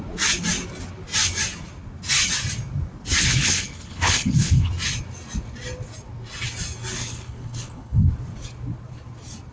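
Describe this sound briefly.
Trampoline in use: a dense, irregular run of creaks, clicks and rattles from the springs and mat.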